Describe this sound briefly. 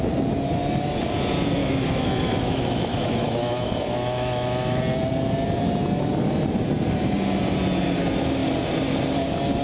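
Racing kart engines running hard on track, heard from onboard. Their pitch rises and falls again and again as the karts accelerate out of corners and back off into them.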